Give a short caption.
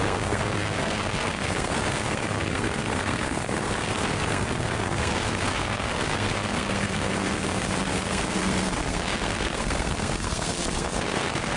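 Remote-controlled multirotor hover craft's electric motors and propellers running with a loud, steady hum, heard from the camera mounted on the craft, with heavy wind rushing on the microphone.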